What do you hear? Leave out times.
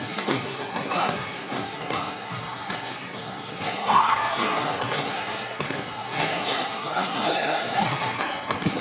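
Basketballs bouncing on a hardwood gym floor, with players' shouts and chatter echoing in a large hall.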